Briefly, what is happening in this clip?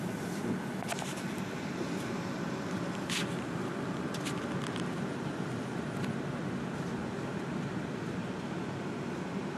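Steady road and engine noise heard inside a moving car's cabin, with two sharp clicks.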